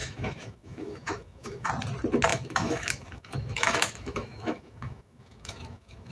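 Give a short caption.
Baking paper crinkling and rustling in several short bursts as a hand pulls a bun loose from a baked monkey bread.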